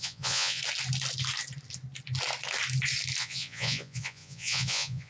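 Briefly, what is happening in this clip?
Wrapper of a trading-card pack crinkling and tearing as it is handled and opened by hand, in many irregular short crackles, over a faint steady low hum.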